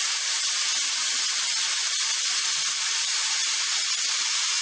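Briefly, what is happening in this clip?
Aluminium pressure cooker on a gas burner venting steam in a loud, continuous hiss, the release of built-up pressure.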